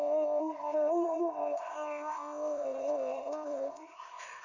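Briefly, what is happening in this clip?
Czechoslovakian Wolfdog howling: a series of long, fairly steady howls with pauses between, each dropping in pitch as it ends.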